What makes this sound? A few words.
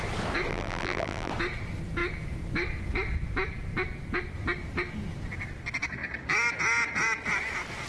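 duck call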